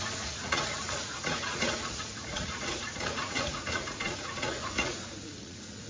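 Steaks frying in butter and garlic in a frying pan, sizzling with frequent crackling spits. The crackling eases off about five seconds in, leaving a softer, steady sizzle.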